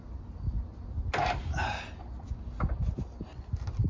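Metal car parts being handled: a sharp knock about a second in, then lighter knocks and clunks as the rear bumper reinforcement bar and exhaust muffler are moved and set down.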